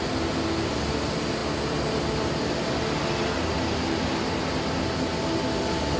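Steady factory machinery drone: an even rushing noise with a low hum and a thin high whine, without letting up.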